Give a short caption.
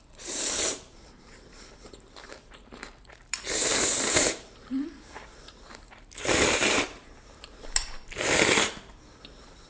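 A person slurping cold chewy noodles.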